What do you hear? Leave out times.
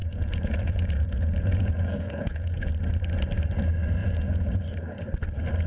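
Hardtail mountain bike running fast down a rough, rocky trail: a continuous heavy rumble from the tyres and wind buffeting the mounted camera's microphone, with constant rattling and clatter from the bike over rocks and roots.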